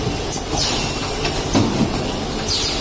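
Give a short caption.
Automated case-packing line with a delta robot running: steady machine clatter.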